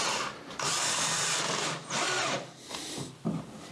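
Cordless drill-driver driving a short screw through a plastic screwdriver holder into spruce wood, running in three short bursts, the middle one the longest.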